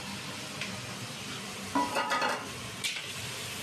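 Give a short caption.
Diced potatoes and cauliflower sizzling in oil in a large iron kadai, with a metal spatula scraping and clanking against the pan as they are stirred.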